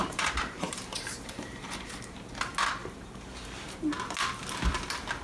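Small hard snacks, candy corn, pretzels and nuts, being picked from bowls and dropped onto clear plastic plates: scattered light clicks and taps at an uneven pace.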